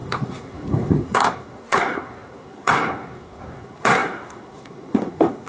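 Hammer striking a steel snap-setting punch to set a snap fastener through jacket fabric on a plywood board: four sharp metallic blows with a short ring, roughly a second apart, and a few lighter taps before and after.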